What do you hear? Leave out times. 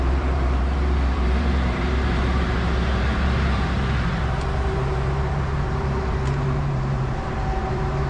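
Heavy truck's diesel engine running steadily under power, heard through the open cab window in a road tunnel, with tyre and road noise.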